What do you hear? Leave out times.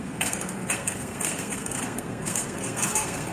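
Big-box store ambience: a steady low hum with irregular light clicks and rustles throughout.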